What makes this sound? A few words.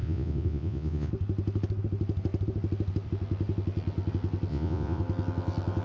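motorcycle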